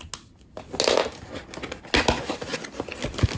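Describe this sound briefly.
Packaging being handled and opened by hand: a few sharp clicks and knocks.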